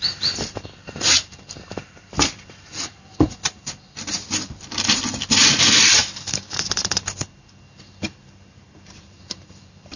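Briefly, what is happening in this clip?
Kittens scuffling and wrestling over their mother: irregular scratchy rustles and clicks of paws and claws on tile and cardboard.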